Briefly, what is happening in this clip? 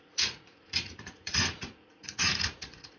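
Small metal clicks and clinks as a steel U-bolt mast clamp with wing nuts is handled and worked loose on a wire-mesh antenna reflector.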